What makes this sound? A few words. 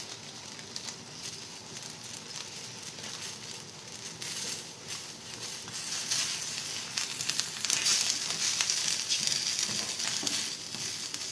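boiling broth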